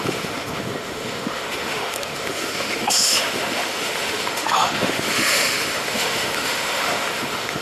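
Sea water washing and lapping against concrete tetrapods, a steady wash with two short sharp sounds about three and four and a half seconds in.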